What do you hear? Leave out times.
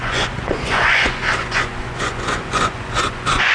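Razor knife cutting and scraping along the edge of a stiff white gauge blank on a wooden workbench.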